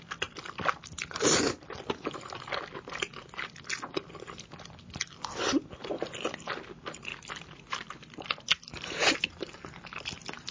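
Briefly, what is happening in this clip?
A person eating wide Korean glass noodles (dangmyeon) in a spicy sauce: wet chewing and smacking throughout.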